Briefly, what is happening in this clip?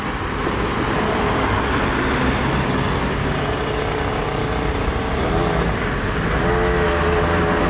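Road traffic: vehicles driving past with a steady low rumble.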